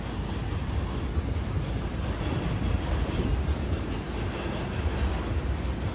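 Steady city street noise: a continuous low rumble of traffic with a general hiss, and no single event standing out.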